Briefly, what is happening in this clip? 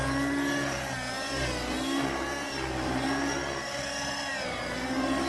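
Aeolus 50 radio-controlled helicopter in aerobatic flight: its two-stroke nitro glow engine and rotor running hard, the engine note repeatedly dipping and climbing as the manoeuvres load and unload it.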